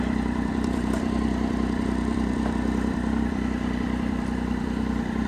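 Triumph Street Triple's 675 cc three-cylinder engine running steadily at idle, with no revving.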